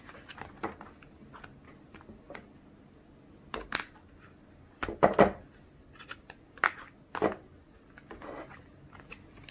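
Thin plastic mould tray of a Popin' Cookin' kit clicking and crackling as it is upended and its domes are pressed to pop the moulded pieces out onto a plate. The clicks come irregularly, the loudest cluster about five seconds in.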